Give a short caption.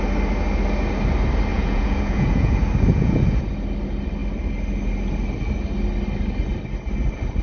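A train running through the station.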